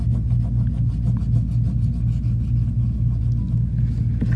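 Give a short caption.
Oil pastel stick rubbing and scratching on paper as colour is laid down and blended, heard faintly over a steady low hum.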